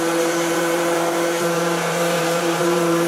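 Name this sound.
power sander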